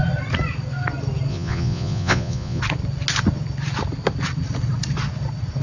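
Dry twigs and thin sticks cracking and snapping as they are picked up and broken by hand, with footsteps on dry ground; a sharp crack about three seconds in and a louder one near the end, over a low steady hum.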